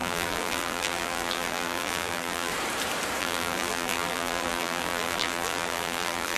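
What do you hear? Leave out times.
Steady rain falling, with many separate drops heard as sharp ticks over an even hiss.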